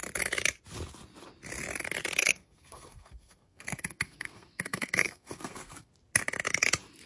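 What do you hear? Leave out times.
Pinking shears snipping through the sewn seam allowance of layered cotton fabric, in about five short runs of quick cuts with brief pauses between them.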